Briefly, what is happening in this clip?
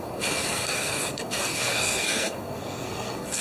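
Aerosol spray-paint can hissing in bursts.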